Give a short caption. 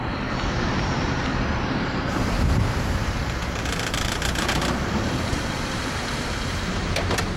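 Sounds around a parked car: a steady outdoor noise with a few sharp clicks and knocks from keys and the car's door and fittings.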